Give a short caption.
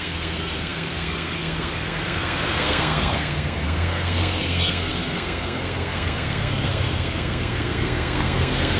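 Street traffic on a wet road: cars and motor scooters passing one after another, tyres hissing on the wet surface over a steady low rumble, with about three louder passes.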